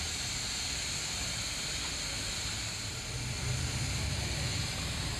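Steady, loud hiss of pressurised gas escaping from a car's CNG cylinder as the oil that collects inside it is blown out.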